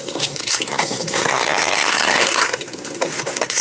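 A plastic-wrapped, taped cardboard parcel being torn open by hand: scraping and crinkling, with a longer ripping noise of more than a second starting about one and a half seconds in.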